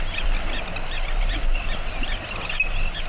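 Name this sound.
hippo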